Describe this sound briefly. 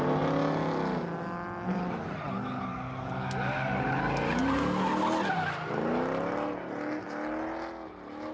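Drift car engine revving up and down over and over while the tires screech in long slides, loudest in several surges.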